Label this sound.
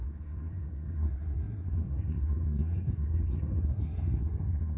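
rumble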